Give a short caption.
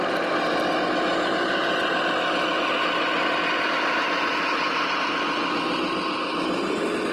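Radio-controlled Liebherr R970 SME model excavator running with a steady engine-like drone.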